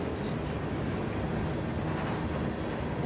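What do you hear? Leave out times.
Loaded freight train of covered hoppers and tank cars rolling past close by. The steady, loud rumble of the cars carries the clickety-clack of their wheels over the rail joints.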